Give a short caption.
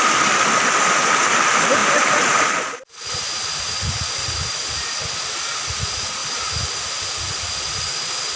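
Water rushing over rocks at a small rocky cascade and a waterfall, a loud, steady hiss of falling water, cut off sharply for an instant several times.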